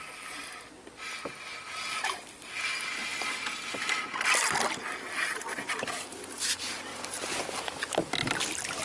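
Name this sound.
fish splash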